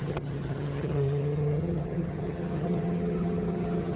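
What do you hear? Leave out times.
Motor vehicle engine running under steady road noise and wind rumble.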